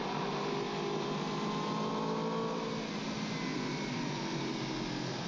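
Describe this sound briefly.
Aprilia Tuono V4 1100 Factory's V4 engine running through an Akrapovic exhaust, the note rising and falling several times as the bike accelerates and eases off.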